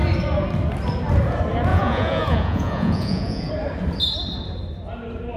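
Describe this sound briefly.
Basketball dribbled on a hardwood gym floor, with thuds echoing in a large gym, over the chatter of spectators.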